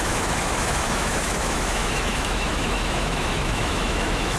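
Steady wash of sea waves on a rocky shore, an even rushing noise with no distinct splashes.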